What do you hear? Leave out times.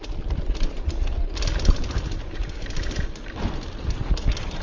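Steady jolting rattle of wheels rolling over a cobblestone street.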